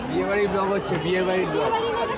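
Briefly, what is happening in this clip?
Several people talking over one another in a crowd: close voices with chatter behind them.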